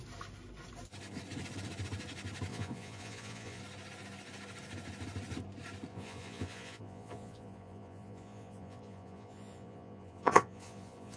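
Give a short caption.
Soapy loofah scrubbing a wet fabric fencing-mask bib, a soft steady scratchy rubbing.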